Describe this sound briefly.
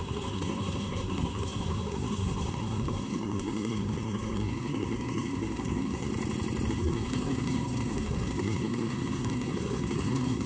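Two-wheel hand tractor's engine running steadily while pulling a ride-on leveller through the wet paddy mud, growing louder as it comes nearer.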